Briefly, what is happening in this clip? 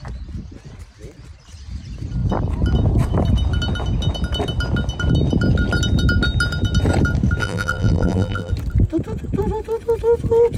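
Bells on a herd of goats clinking steadily as the goats move past, over footsteps on stony ground.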